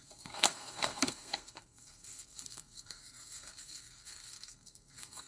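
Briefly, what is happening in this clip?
Small pieces of paper and card being handled by hand.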